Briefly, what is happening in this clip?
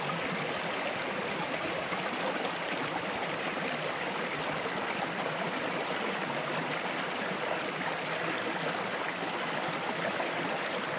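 Shallow rocky stream running over stones and small cascades: a steady rush of water.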